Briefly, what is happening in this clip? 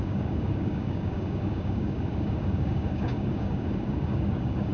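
Inside an electric passenger train drawing into a station and stopping: a steady low rumble of wheels on rail with motor hum and a few faint clicks.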